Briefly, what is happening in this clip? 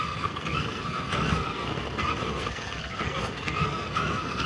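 Radio-controlled car driving on a rough paved path, heard from on board.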